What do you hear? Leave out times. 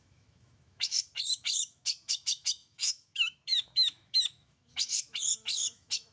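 Long-tailed shrike singing. A few falling whistles open.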